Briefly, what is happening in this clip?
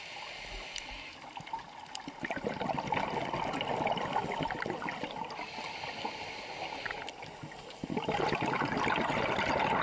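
Scuba diver breathing through a regulator underwater.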